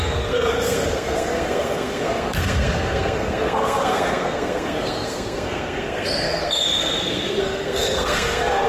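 A basketball bouncing on a hardwood gym floor, a few separate thuds, with short high sneaker squeaks and indistinct voices, all echoing in the large gym.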